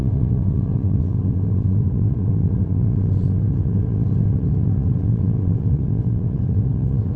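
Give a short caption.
Vehicle engine running at a steady speed while travelling over lake ice: a constant drone with an even hum and rushing noise, no changes in pitch.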